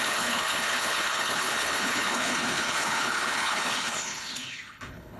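Hole saw on a tubing notcher running and cutting a coping notch into a metal tube, a steady grinding whir. About three and a half seconds in, the drive is shut off and the saw winds down with a falling whine, the stop set so the cut ends just short of going through.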